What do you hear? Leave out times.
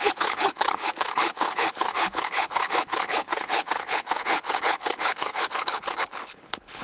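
Hand saw cutting through a dead wooden limb in rapid, even back-and-forth strokes.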